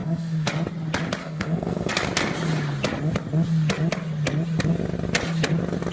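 Mitsubishi Lancer Evolution's turbocharged four-cylinder engine running with anti-lag, the exhaust banging and popping in rapid, irregular cracks over a steady, choppy engine drone.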